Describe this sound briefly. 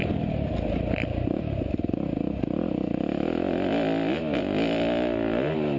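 Yamaha YZ250F four-stroke single-cylinder motocross engine, heard from a helmet camera while the bike is ridden hard round a dirt track. The revs rise and fall again and again as the rider opens the throttle, shifts and backs off.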